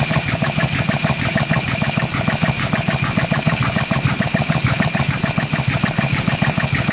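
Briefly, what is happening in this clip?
Scale-model Associated air-cooled hit-and-miss gas engine running steadily with a rapid, even beat of strokes. It is a new engine being broken in.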